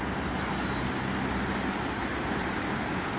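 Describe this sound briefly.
Steady low engine rumble under a constant wash of noise, like a motor running at an even speed.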